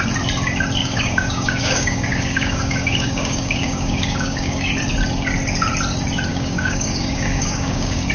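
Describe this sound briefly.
Aquarium air bubbles rising and breaking at the water surface: a rapid, irregular patter of small bubbling pops and drips, over a steady low hum.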